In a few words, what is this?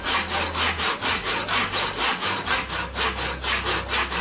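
handsaw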